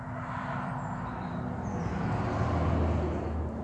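A motor vehicle passing by, its deep engine and road noise swelling to loudest about three seconds in, then easing.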